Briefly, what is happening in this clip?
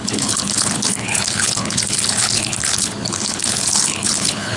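Wet squelching and squishing of a bare hand kneading raw minced-chicken kabab mixture, a soft paste bound with gram flour and onion paste, in a plate. It comes as a quick, irregular run of small sticky smacks and crackles.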